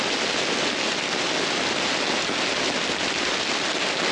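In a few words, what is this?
rain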